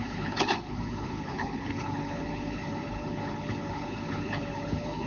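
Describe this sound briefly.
JCB 3DX backhoe loader's diesel engine running steadily under load with a steady whine, as the backhoe bucket digs into stony earth. Several sharp knocks and scrapes come from the bucket working the soil.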